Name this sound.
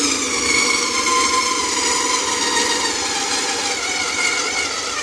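electric motor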